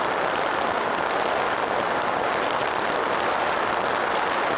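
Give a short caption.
Onboard audio of an electric FPV Raptor RC plane in cruising flight.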